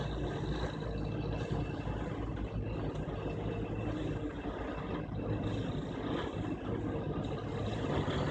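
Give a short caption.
Plasser 09-16 Dyna-CAT railway track tamping machine at work, its power unit and tamping units running as a steady mechanical noise with a constant hum, dipping briefly a few times.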